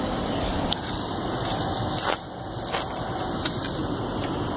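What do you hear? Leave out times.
Fire engine running steadily while it pumps water into charged fire hose. Scattered short knocks are heard over it.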